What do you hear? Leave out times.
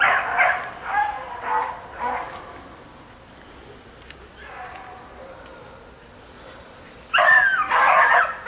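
Beagle hounds baying on a rabbit's trail.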